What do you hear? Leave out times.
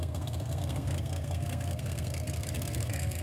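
Nissan Skyline C10 'Hakosuka' drag car, rated at 1200 hp, running at idle with a loud, steady, deep rumble from its exhaust as it creeps along at walking pace.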